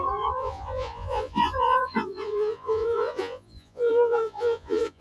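A flock of chickens clucking as they feed on scattered corn: many short, overlapping clucks, with a few longer, drawn-out calls.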